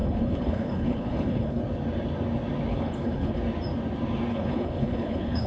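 Coal forge blower running steadily, a low even hum with one constant tone, as it blows air into the fire to bring the steel back up to heat.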